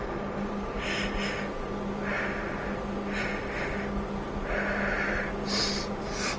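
A young woman crying: ragged, sobbing breaths and sniffs, about one a second, over a steady low electrical hum.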